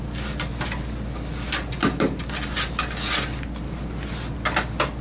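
Hand brush sweeping clipped dog hair off a rubber-topped grooming table: irregular short scratchy strokes and light knocks, over a steady low hum.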